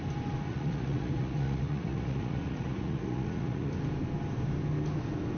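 Steady low drone of a tanker's running machinery, heard inside the ship's accommodation corridor while the vessel is under way.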